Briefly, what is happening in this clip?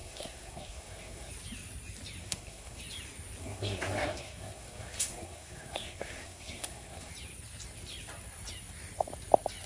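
Farmyard ambience: a steady low rumble with goats cropping greens in many short tearing clicks, and a few brief bird calls.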